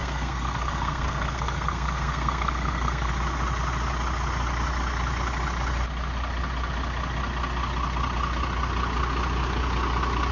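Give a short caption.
MAN TGM 18.250 truck's six-cylinder diesel engine idling steadily, growing gradually louder.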